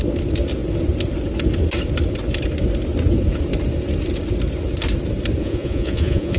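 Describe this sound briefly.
Wood logs burning in a fireplace: a steady low rumble of the fire with frequent, irregular sharp crackles and pops.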